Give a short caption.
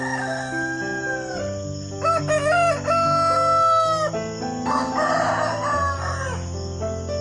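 Rooster crowing cock-a-doodle-doo again and again, about eight crows in a row, over a backing of slow sustained chords.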